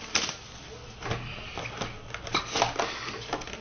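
Plastic shrink-wrap and foil trading-card packs crinkling and rustling as a sealed hobby box is unwrapped by hand, with irregular sharp crackles and a few louder snaps.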